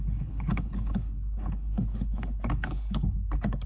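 Plastic cabin air filter cover being slid back into its housing in a 2017 Mazda 2, with irregular scraping and clicking of plastic on plastic and a sharper click near the end.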